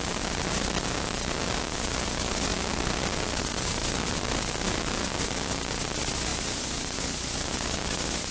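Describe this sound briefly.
Static hiss on the recording.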